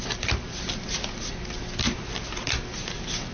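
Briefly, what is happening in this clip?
Baseball trading cards being flipped one at a time through a hand-held stack.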